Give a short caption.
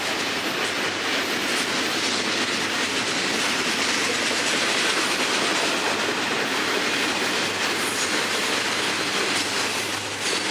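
Florida East Coast Railway freight cars rolling past on the rails, wheels clicking over the rail joints.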